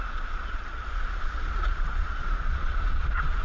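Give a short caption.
Steady rush of river rapids around a canoe, with a low rumble on the microphone.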